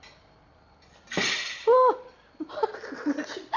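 A short harsh clatter, then a woman's brief pitched cry of pain or surprise, the loudest sound, followed by voices and laughter.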